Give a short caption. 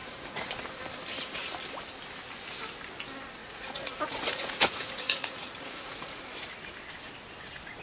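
Dry leaves and spiny chestnut burrs rustling and scraping in short irregular crackles as the burrs are picked up with tongs and dropped into a woven bamboo basket.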